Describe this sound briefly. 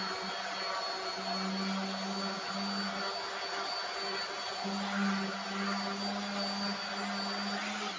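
Random orbital sander fitted with a cut-open sock as a buffing pad, running steadily while it buffs board butter into a wooden cutting board.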